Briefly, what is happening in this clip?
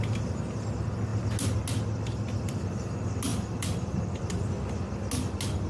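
Torque wrench ratcheting on connecting rod cap bolts.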